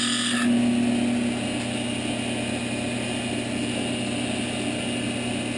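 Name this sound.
wood lathe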